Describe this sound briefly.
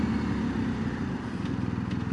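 A BMW R 1250 GS boxer-twin engine runs steadily at highway speed with wind noise.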